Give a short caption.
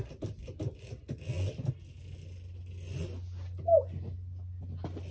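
A bike being ridden and knocked about: irregular clunks, rattles and scrapes.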